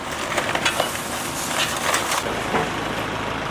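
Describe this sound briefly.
A backhoe loader's engine running steadily while its bucket crushes through a pile of flood debris, with several bursts of cracking and crunching.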